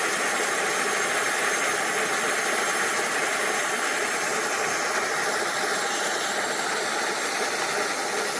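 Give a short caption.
Kubota ER470 combine harvester's diesel engine running at a steady speed while it unloads grain through its auger into a truck.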